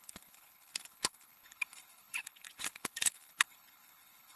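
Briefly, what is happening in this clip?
Scattered clicks and clinks of hand tools and small copper pieces being handled on a worktable, as copper is cut with tin snips and worked with pliers.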